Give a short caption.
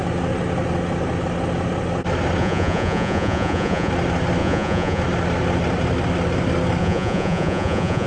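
Engine idling steadily with a low, even hum.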